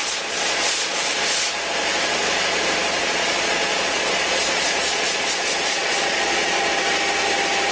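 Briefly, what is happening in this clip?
Sandpaper on a long hand sanding block rubbed back and forth in quick, even strokes over cured Evercoat body filler on a steel truck cab roof. This is block-sanding the filler level to take out low and high spots.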